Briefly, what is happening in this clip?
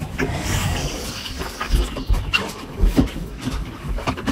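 Plastic toy car wash being worked by hand.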